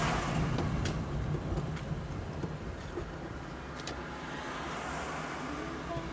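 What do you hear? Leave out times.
Car engine and road noise heard from inside the cabin while driving.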